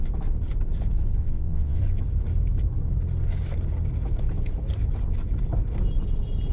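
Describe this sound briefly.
Car driving slowly through city traffic, heard from inside the cabin: a steady low engine and road rumble.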